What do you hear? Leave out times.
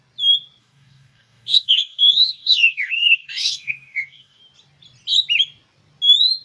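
Oriental magpie-robin singing energetically.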